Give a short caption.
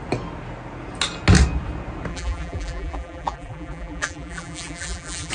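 Light clicks and taps from handling a plastic body-oil bottle.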